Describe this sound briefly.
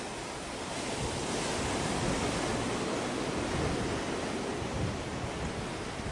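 Wind buffeting the microphone in gusts over a steady rushing of wind and sea, with no engine or horn to be heard.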